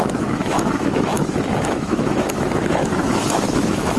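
Wind buffeting the microphone in a steady rumble, with footsteps crunching on packed snow about twice a second.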